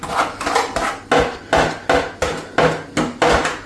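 A fork scraping and tapping peas and carrots out of a plastic ready-meal tray onto a plate, in repeated short strokes about two or three a second.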